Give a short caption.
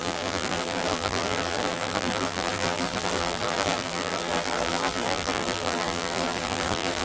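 Heavy rain falling steadily: a dense, even patter of raindrops with no breaks or distinct events.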